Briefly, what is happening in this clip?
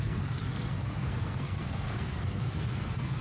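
Steady low rumble with an even hiss of outdoor background noise, unchanging throughout, with no distinct events.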